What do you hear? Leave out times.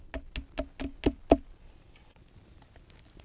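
Knife blade chopping into a wooden spork blank resting on a log: a few single sharp knocks.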